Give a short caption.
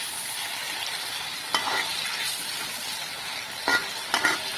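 Metal spatula scraping and knocking against a black wok as half-fried chicken pieces and onions sizzle in a soy-based sauce. The strokes are irregular, about eight of them, and a few ring briefly over the steady sizzle.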